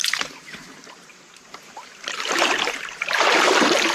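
Water splashing and sloshing: a brief splash just after the start, then two longer stretches of splashing in the second half, the later one the loudest.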